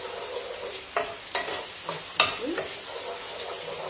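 Chopped onion and garlic sizzling as they fry in oil in a pan, with a wooden spoon stirring and knocking against the pan several times.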